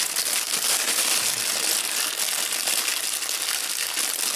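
Clear plastic parts bag crinkling continuously as hands handle and open it.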